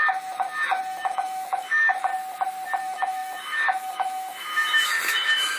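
Amateur-radio Morse code (CW) heard through a receiver's speaker: a mid-pitched tone keyed in dots and dashes, with faint clicks at each keying and a fainter higher tone alongside, over band hiss. The keyed tone stops about four and a half seconds in, leaving steady higher whistles.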